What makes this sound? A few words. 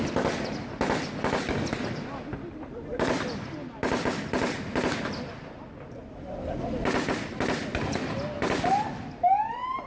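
police siren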